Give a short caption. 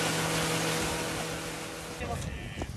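A boat's engine running with a steady hum, amid wind and water noise; the sound shifts abruptly a few times, as between shots.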